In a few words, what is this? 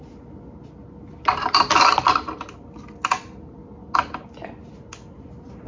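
ice cubes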